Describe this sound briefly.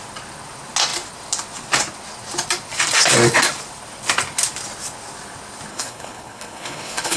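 Irregular plastic clicks and taps of laptop parts being handled: a ribbon cable being seated in its connector and the keyboard deck pressed into place.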